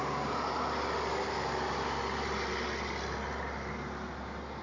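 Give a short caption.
Mack CH semi tractor's diesel engine pulling a trailer loaded with a Caterpillar 320D L excavator.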